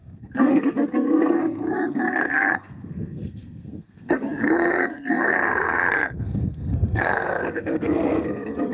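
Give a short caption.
Camels calling loudly during mating, a bull mounted on a couched female.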